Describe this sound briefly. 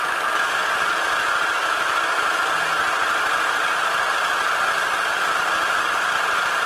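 Milling machine running steadily under power.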